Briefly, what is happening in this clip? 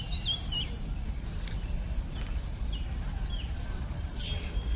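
Outdoor garden ambience: a low rumble with a few short, high bird chirps.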